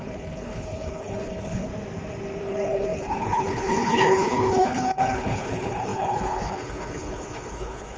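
Koleje Mazowieckie EN76 electric multiple unit pulling out and accelerating: a rumble of wheels on rail under an electric whine that rises in pitch, loudest about four seconds in.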